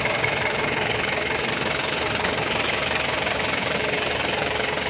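Kubota M9540 tractor's diesel engine idling steadily.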